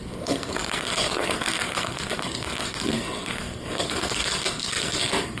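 Plastic snack wrappers crinkling and rustling as they are handled and opened, in irregular crackles.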